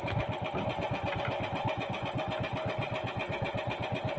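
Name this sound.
boat engine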